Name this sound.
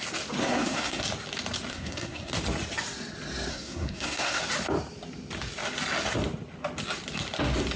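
packaging handling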